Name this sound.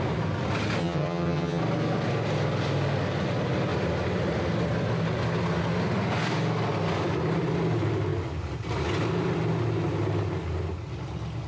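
car engine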